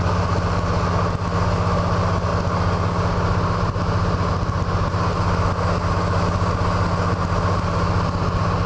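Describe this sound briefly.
DHC-2 Beaver's Pratt & Whitney R-985 Wasp Junior nine-cylinder radial engine and propeller droning steadily in cruise flight, heard from inside the cockpit.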